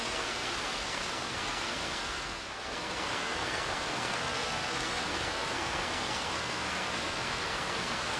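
A steady rushing noise with no distinct tones, briefly dipping about two and a half seconds in.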